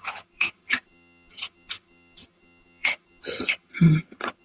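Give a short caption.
Shellfish shells cracked and picked apart by hand: a scattered run of short, sharp crackles and snaps, mixed with mouth smacks from eating.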